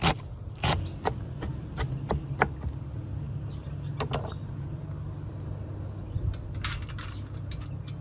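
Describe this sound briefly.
Knife chopping fresh coriander on a wooden cutting board.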